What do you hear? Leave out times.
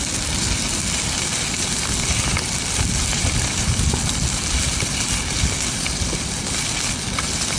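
Steak sizzling and crackling as it fries in a pan on a gas camping stove, with a few low rumbles.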